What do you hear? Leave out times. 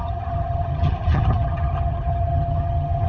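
Mini excavator's diesel engine running steadily under load, heard from inside the cab, with a steady whine over a low rumble. Several short sharp knocks and clanks come through as the machine works.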